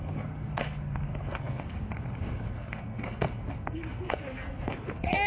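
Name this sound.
softball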